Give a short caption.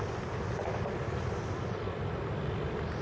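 Wind noise on the microphone from the airflow of a paraglider in flight.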